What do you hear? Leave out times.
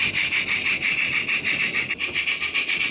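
Model GWR 16XX pannier tank's ESU LokSound 5 sound decoder playing steam exhaust chuffs through the loco's built-in speaker.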